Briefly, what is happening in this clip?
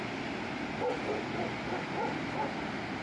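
Steady rush of a river in flood.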